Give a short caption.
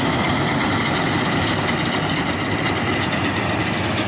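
Swaraj combine harvester running steadily while cutting and threshing wheat.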